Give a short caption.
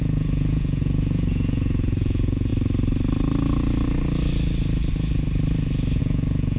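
Beta 500 dual-sport motorcycle's single-cylinder four-stroke engine running through a new FMF 4.1 muffler, pulling steadily under load with its pitch shifting with the throttle.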